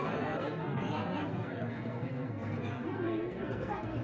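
Several people talking at once: a steady hubbub of overlapping voices.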